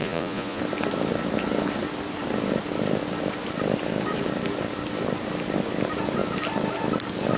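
Domestic cat purring steadily close up, with a few sharp clicks now and then.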